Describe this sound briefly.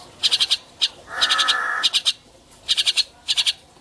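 Javan mynas calling.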